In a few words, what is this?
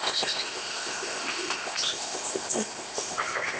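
birds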